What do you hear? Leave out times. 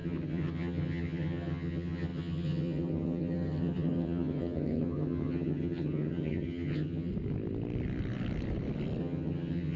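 Yamaha YZ450F single-cylinder four-stroke engine under hard acceleration, heard on board the bike. The pitch climbs and drops again and again as it revs out and shifts through the gears, easing off briefly into the corners.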